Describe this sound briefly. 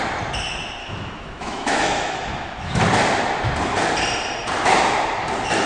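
Squash rally.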